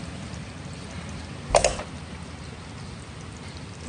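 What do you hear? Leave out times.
Steady hiss-like noise of a mass of baby black apple snails feeding on fruit and water lettuce.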